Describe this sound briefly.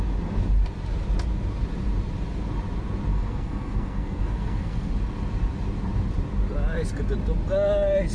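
Steady low road and tyre rumble of a car cruising on a wet highway, heard from inside the cabin.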